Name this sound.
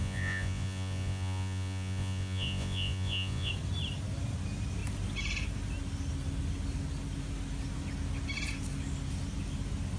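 bird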